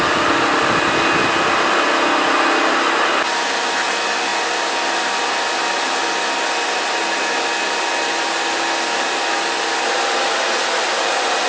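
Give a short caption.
Pressure washer running.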